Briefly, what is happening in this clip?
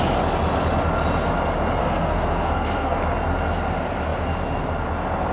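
Canadian Pacific diesel locomotives pulling out, engines rumbling low under a steady high-pitched squeal of wheels on the rails, with a few sharp clicks. The sound is loudest early and slowly fades as the train moves away.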